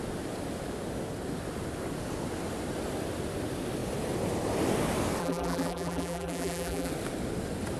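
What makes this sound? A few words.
ocean surf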